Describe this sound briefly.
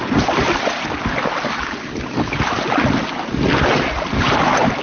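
Boots wading through shallow meltwater and breaking thin surface ice, sloshing and crunching in repeated surges with each step.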